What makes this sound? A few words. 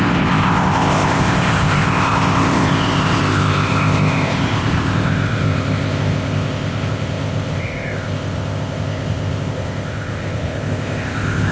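engine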